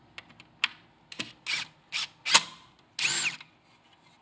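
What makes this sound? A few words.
circular saw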